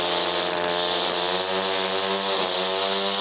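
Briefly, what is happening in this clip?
Gas string trimmer's small two-stroke engine running at high throttle, its pitch wavering as it cuts.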